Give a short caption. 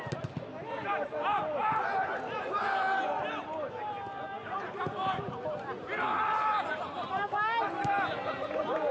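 Indistinct voices at a soccer match: players calling out and spectators talking by the sideline, without clear words.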